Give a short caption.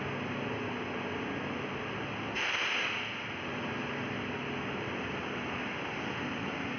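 Diesel generator set running steadily under power, a dense even engine and alternator drone with a low hum.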